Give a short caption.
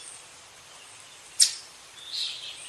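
Eastern chipmunk chip calls.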